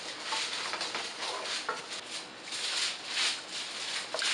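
Spoon stirring a thickening mustard cream sauce in a skillet: soft, irregular swishes with a few light clicks.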